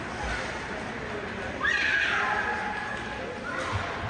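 A single loud, high-pitched yell about two seconds in, falling in pitch and lasting about half a second, over the low chatter of a hockey rink.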